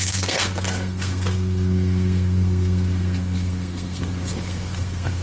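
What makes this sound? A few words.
card pack wrapper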